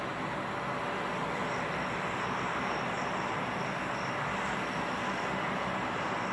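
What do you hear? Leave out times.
A-10 Thunderbolt II jets taxiing, their two General Electric TF34 turbofan engines running with a steady high whine over a continuous rush of jet noise that swells a few times as aircraft pass.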